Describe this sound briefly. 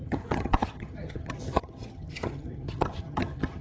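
Paddleball rally: a run of sharp cracks as the rubber ball is struck by wooden paddles and rebounds off the concrete wall.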